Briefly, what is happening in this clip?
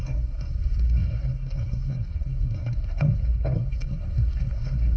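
Steady low rumble from the boat, with scattered sharp clicks and knocks and small splashes as a walleye is landed at the side of an aluminum boat.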